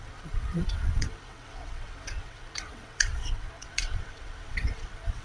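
Plastic clicks and knocks from a Feiyu Vlog Pocket folding gimbal as its arms are twisted and unfolded by hand. The clicks are irregular, about a dozen, with dull handling thumps in between.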